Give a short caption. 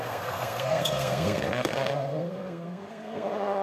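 Rally cars' engines revving hard on a gravel stage, the pitch rising and dropping with gear changes, over the hiss of spraying gravel.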